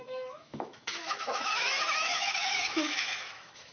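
Remote-control toy car's small electric motor and gears running as it drives off. The sound starts suddenly about a second in, holds steady, and fades near the end.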